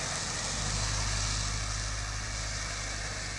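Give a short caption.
Puch G military off-roader driving around a concrete lot, its engine running with a note that swells and eases.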